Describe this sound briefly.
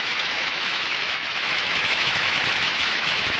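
Audience applauding.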